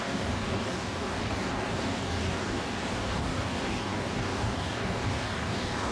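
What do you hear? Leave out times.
Steady, even hiss that holds at one level throughout, with no words spoken.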